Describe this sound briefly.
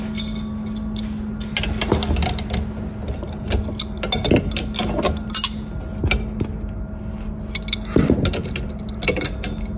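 Adjustable spanner tightening a brass nut on a bent threaded steel bar at a galvanised pipe tee.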